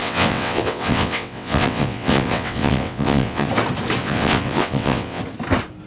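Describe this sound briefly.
Demolition work inside a camper: repeated knocks, scrapes and clatter of panels and debris being pulled and shifted, with indistinct voices underneath.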